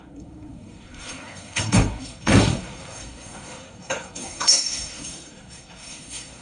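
Two dull knocks with a clattering tail about one and a half and two and a half seconds in, then a sharp click about four and a half seconds in, among a few fainter ticks.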